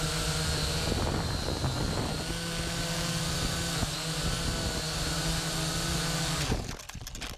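FPV drone's electric motors and propellers whining loudly, the pitch shifting with the throttle, heard through the onboard camera. About six and a half seconds in, the drone crashes into the grass: a quick run of knocks and clatter, and the motors cut out.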